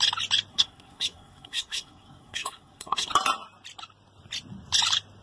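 Young parrot chicks begging at the feeding spoon: a quick, irregular series of short, high-pitched, raspy chirps, mixed with small wet feeding sounds.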